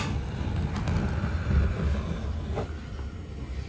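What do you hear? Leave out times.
Scissors cutting slowly into a boxed trading-card deck's packaging in small, careful snips: scattered light clicks over a low steady hum.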